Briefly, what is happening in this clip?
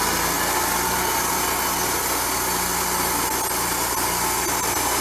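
Wood-Mizer hydraulic portable band sawmill running, its engine holding a steady speed as the band blade cuts lengthwise through a log.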